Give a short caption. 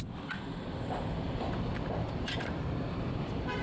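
Steady city street traffic rumble, with a handful of sharp clicks and knocks from handling bags and gear at a bike basket.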